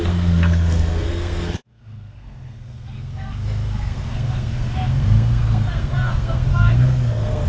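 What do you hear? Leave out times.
Jeep engine running under steady throttle as it crawls up a rock ledge, its pitch rising and falling with the load.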